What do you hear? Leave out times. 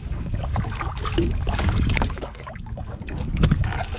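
Water sloshing and lapping against a fishing boat's hull, with a low rumble and irregular small knocks and clicks.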